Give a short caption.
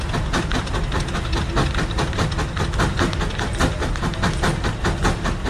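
Case 150 hp steam traction engine working under heavy load on a prony brake, its exhaust beating in a fast, even rhythm together with the run of the lively flat drive belt.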